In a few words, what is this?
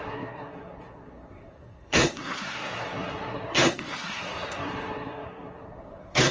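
rifle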